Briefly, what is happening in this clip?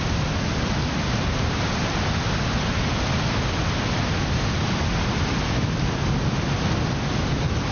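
Heavy rain pouring steadily in a thunderstorm, a loud even hiss, with a low rumble that swells and fades at times.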